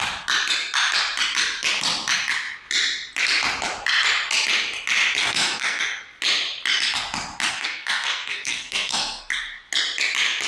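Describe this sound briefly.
Tap shoes striking a parquet wooden floor in cramp roll timesteps: stamps, hops, springs and quick four-beat cramp rolls. The sharp taps come in rhythmic clusters with short gaps between phrases.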